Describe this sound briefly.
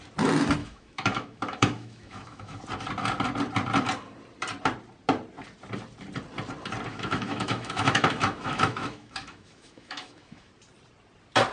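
Irregular clicks, knocks and scraping of metal and plastic as a CPU cooler heatsink fan is worked loose and lifted off a desktop motherboard inside a steel PC case.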